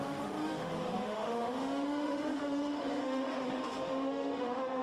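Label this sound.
race car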